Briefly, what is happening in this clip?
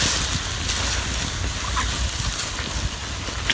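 Chicken pieces and dried red chillies cooking in an aluminium pan over an open fire: a steady sizzling hiss with scattered clicks as a wooden stick stirs them.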